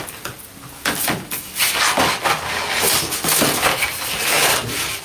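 Large paper sheets being shuffled and handled on a table: a string of short rustles and light knocks.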